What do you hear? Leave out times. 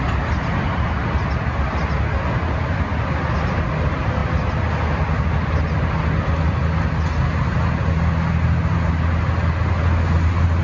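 Jeep Wrangler engine running as it drives through a muddy, puddled trail.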